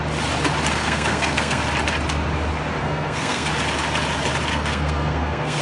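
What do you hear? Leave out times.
Truck-mounted concrete mixer pump working: a steady low engine drone.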